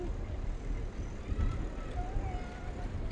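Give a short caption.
Wind buffeting the microphone and rolling noise from a bicycle ride, a steady low rumble throughout.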